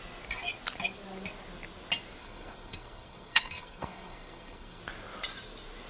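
Metal fork lightly clinking and scraping against a bowl while twirling spaghetti: about ten faint, scattered taps.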